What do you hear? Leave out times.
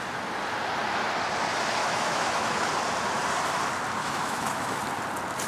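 Road traffic.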